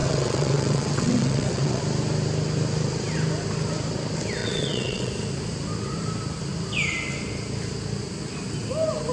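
Outdoor ambience: a motor vehicle's engine hum slowly fading away, with a few short, high whistled calls sliding downward about three and a half and six and a half seconds in, and fainter wavering calls near the end.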